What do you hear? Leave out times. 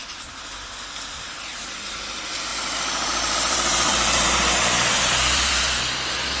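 PESA Swing low-floor tram running past on its rails.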